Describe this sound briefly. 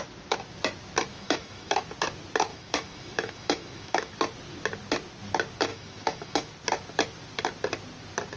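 Plastic etching tray knocking on the tabletop as it is rocked back and forth in ferric chloride etchant.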